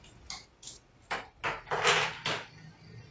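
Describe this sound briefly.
Crossbow being handled.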